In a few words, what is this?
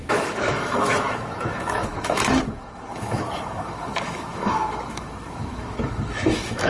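voices, footsteps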